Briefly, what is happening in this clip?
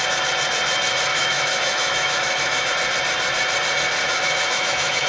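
Laser engraving machine running as it marks a pattern into a metal barrel turning in a rotary chuck: a steady, even buzzing hiss with a steady tone running through it.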